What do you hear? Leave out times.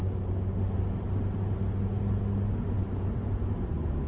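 Car road noise heard from inside the cabin while driving through a highway tunnel: a steady low rumble of tyres and engine.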